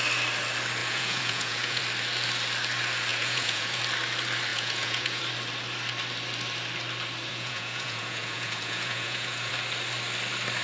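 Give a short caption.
N scale model trains running: a steady mechanical whir of small locomotive motors and running gear over the track.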